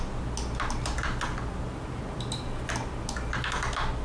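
Irregular clicking of a computer mouse and keyboard, with scroll-wheel ticks, in small clusters in the first second and again near the end, over a low steady hum.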